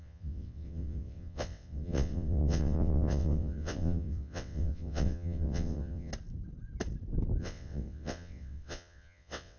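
A stick beating dried green gram (mung bean) pods on a cloth to thresh the beans out: sharp whacks, about two a second from about one and a half seconds in. A low rumble runs under them, loudest around two and a half seconds in.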